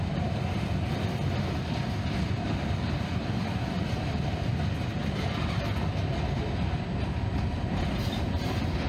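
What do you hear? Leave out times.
Freight cars rolling past close by.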